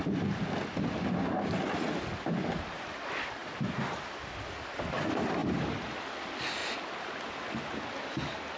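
Shallow creek water rushing steadily over rocks, with irregular bumps, scrapes and splashes as a canoe is dragged through the rocky shallows by someone wading beside it.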